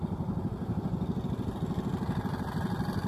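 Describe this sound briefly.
Vehicle engine and road noise while driving in city traffic, a steady low rumble.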